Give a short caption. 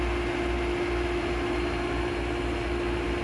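Dieci Runner 40.13 telehandler's diesel engine running steadily as the boom and bucket are worked.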